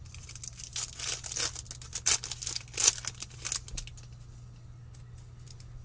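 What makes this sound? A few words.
card pack wrapper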